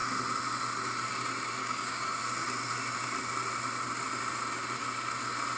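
Eureka Mignon Libra electric flat-burr coffee grinder grinding a dose of espresso beans: a steady motor drone under an even grinding whir.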